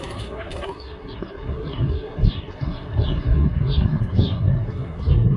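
Birdsong of short falling chirps, about two a second, over the low rumble of an electric kick scooter riding along and a steady hum.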